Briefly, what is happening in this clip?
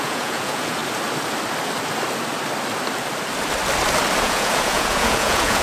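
Mountain stream cascading over rocks.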